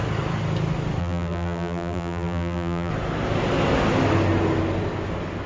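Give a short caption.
Steady road traffic rumble.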